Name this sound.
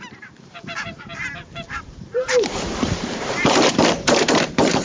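geese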